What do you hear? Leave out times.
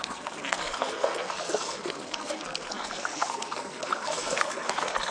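A river's moving water, babbling steadily with many small splashes and trickles.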